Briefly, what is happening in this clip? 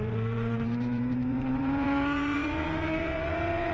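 Racing sport bike's engine at high revs, heard from the bike itself with wind noise.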